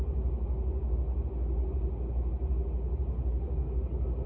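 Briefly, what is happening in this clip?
Odakyu 60000-series MSE express train running through a subway tunnel, heard from inside the passenger car: a steady, deep rumble of wheels on rail with a constant motor hum.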